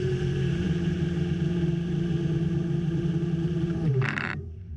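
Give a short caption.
Quadcopter's electric motors and propellers buzzing steadily in flight.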